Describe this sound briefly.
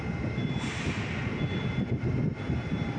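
Moscow Metro train pulling out of an underground station: a rising motor whine as it picks up speed, with the wheels running on the rails growing steadily louder.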